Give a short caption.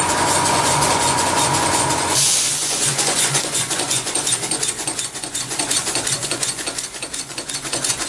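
7¼-inch gauge Corpet-Louvet 0-6-0 tank steam locomotive running on compressed air on a test stand, its cylinders giving a fast, even train of exhaust beats over the clatter of its rods and valve gear.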